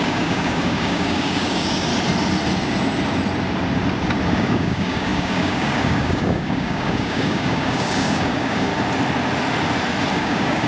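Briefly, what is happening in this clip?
Caterpillar 5130 hydraulic excavator's repowered diesel engine running loud and steady under load through a dig, swing and dump cycle.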